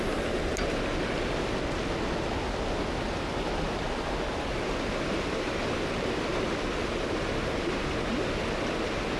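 Steady rushing of a small creek's water flowing over rocks and riffles.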